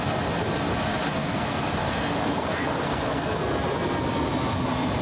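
Motorcycle cruising at about 105 km/h: a steady engine drone under a dense rush of wind noise, holding level throughout.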